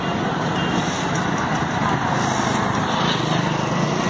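A motor vehicle's engine running steadily as it drives along, heard from on board.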